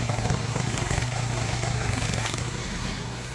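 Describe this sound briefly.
Diggit EM15 mini excavator's engine running.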